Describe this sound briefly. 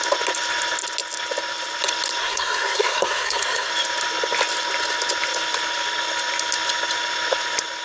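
Small scattered clicks and scrapes of a thin blade prying along the seam of a DJI Mavic 2 battery's plastic case, the first step in opening the pack.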